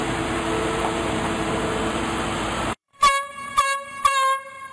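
Steady construction-site noise, then after a sudden cut three short, loud air horn blasts about half a second apart, ringing out after the last: the signal for work to stop.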